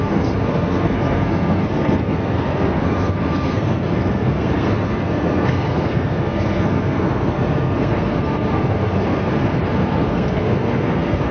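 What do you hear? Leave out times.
Steady jet engine and airflow noise inside the cabin of a Boeing 767-300ER climbing after take-off, heard from a window seat over the wing.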